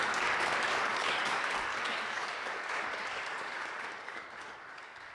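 Audience applauding, the clapping thinning and dying away toward the end.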